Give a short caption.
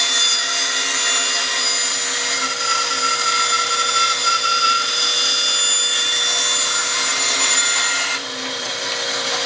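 Bandsaw running steadily, its blade cutting curves in plywood, with a constant motor hum and whine.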